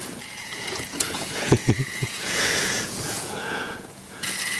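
Hooked pike being landed beside an aluminium boat: splashing at the surface and a few sharp knocks about two seconds in, over a faint steady whine from the boat's motor.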